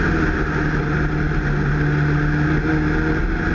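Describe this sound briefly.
Race car engine at full throttle, high in the rev range, heard from an open cockpit.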